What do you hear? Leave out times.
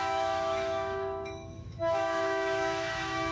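Caltrain diesel locomotive's multi-tone air horn sounding five blasts, the last four long, long, short, long, the standard grade-crossing warning. A low engine rumble runs under the horn as the train approaches and passes close by.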